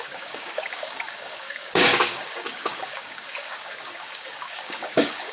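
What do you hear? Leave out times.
Small stream trickling steadily.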